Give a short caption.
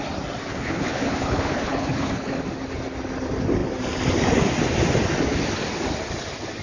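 Steady wind on the microphone over beach surf, with the faint, slowly shifting drone of propeller aerobatic planes overhead.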